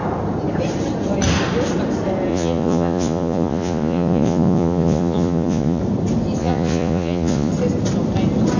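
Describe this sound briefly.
Indistinct voices over steady reverberant hall noise.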